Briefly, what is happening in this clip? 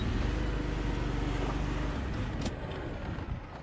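Iseki PZ73 seven-row riding rice transplanter running steadily while planting, its engine hum joined by a steady higher whine for much of the time.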